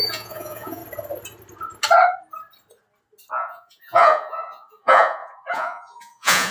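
A dog barking: several short, separate barks about half a second to a second apart. Near the end comes a rattle of the wire-mesh gate as it is handled.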